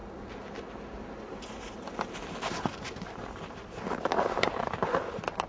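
Footsteps crunching through snow, irregular crunches that grow louder and denser about three and a half seconds in.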